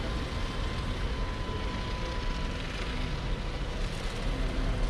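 City street traffic: a steady low rumble of passing vehicles, with a faint steady whine during the first few seconds.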